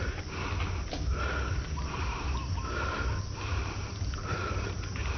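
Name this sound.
breathing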